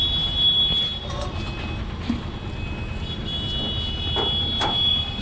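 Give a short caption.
Busy street traffic running steadily.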